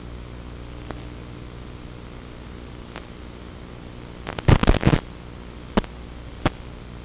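Steady static hiss with a faint low hum from the audio channel of an analog FPV video link. It is broken about four and a half seconds in by a quick cluster of loud sharp crackles, then two single clicks.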